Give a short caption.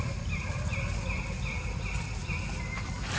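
An animal calling.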